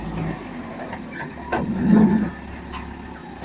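JCB 3CX backhoe loader's diesel engine running as its front bucket tips a load of dirt into a steel dump-truck bed. The dirt lands with a heavy rumbling thud about one and a half seconds in, followed by a couple of sharp metallic knocks.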